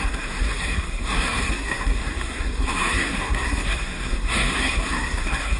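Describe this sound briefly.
Stand-up paddle strokes.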